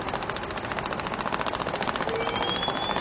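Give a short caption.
Intro soundtrack.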